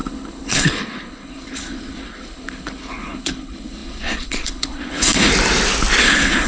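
.22 calibre air rifle firing a single pellet shot about half a second in, one sharp crack. A few light clicks follow as the rifle is handled, then rustling near the end.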